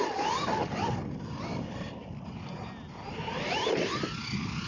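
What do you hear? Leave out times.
Electric motor of a radio-controlled monster truck whining as it speeds up and slows down, its pitch rising and falling, over the rumble of the truck running on the dirt track.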